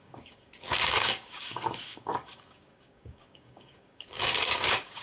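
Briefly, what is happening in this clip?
A deck of tarot cards shuffled by hand.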